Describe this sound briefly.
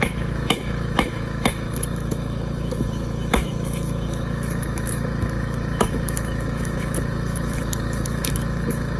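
Hatchet chopping into a timber block on a wooden stump: sharp, irregular strikes, some in quick runs of two or three with pauses between, over a steady low hum.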